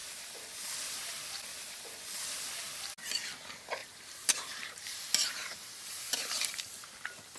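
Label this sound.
sizzling pan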